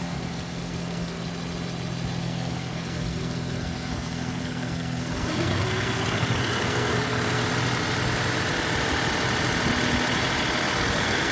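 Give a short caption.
1986 Mercedes 420SEL's 4.2-litre V8 running with the KE-Jetronic EHA (electro-hydraulic actuator) unplugged.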